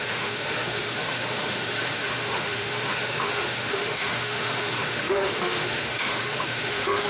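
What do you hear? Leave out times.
Kitchen faucet running steadily into a stainless steel sink, a constant hiss.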